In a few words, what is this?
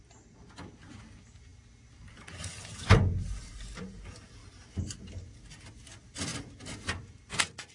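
tape measure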